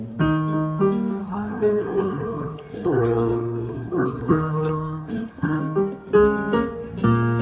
Wipperfürth, Marktplatz - teenage jazz band probe / rehearsal